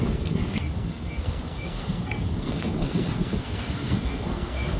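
Wind buffeting the microphone in a steady low rumble. A faint short high chirp repeats about twice a second behind it.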